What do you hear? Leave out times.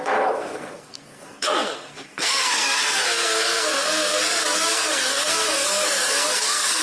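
Angle die grinder with a fiber disc stripping old paint off a steel car fender. It gives two short bursts that spin down in pitch.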